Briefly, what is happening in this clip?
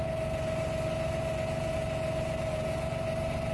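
An engine running steadily at an even speed, with a constant mid-pitched whine over its low pulsing.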